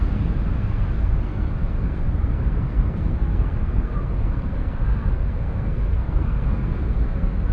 YongJing Park, Taipei City - The park at night
The park at night, Traffic Sound, the sound of Aircraft flying through
Please turn up the volume a little. Binaural recordings, Sony PCM D100+ Soundman OKM II
Zhongshan District, Taipei City, Taiwan, 15 April 2014